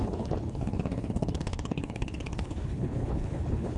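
Engine of a wooden river trawler running steadily under way, with a fast, even beat.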